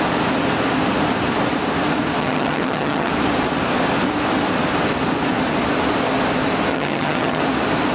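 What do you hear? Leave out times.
DMG CTX 510 Eco Line CNC turning center running: a steady rushing noise with a low, even hum underneath.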